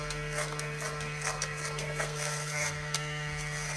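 Cordless electric hair clippers with a guard buzzing steadily as they cut up the back of the head, with light crackling from the hair being cut.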